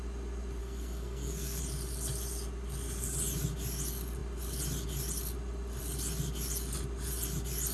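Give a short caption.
A 1095 carbon-steel Barlow pocketknife blade being stroked back and forth across a Shapton Glass whetstone, a gritty rasping with each pass, repeated strokes broken by short pauses, as the edge bevel is ground.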